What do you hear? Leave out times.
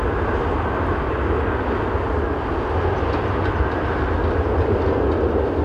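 Airbus A380-841 taxiing on its four Rolls-Royce Trent 970 turbofans at low thrust: a steady jet rumble that slowly grows fainter.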